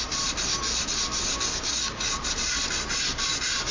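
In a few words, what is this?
sandpaper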